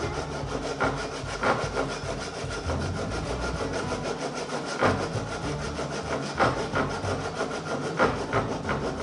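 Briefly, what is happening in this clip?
Hand saw rip-cutting with the grain down into the top of a wooden hatchet handle held in a vise, in steady back-and-forth strokes: cutting the kerf for the wedge.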